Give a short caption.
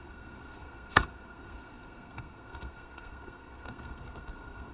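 Typing on a computer keyboard: scattered light key clicks.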